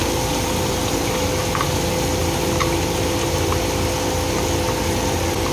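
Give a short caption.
A steady hum and low simmer from the pot of chicken cooking in oil on the stove.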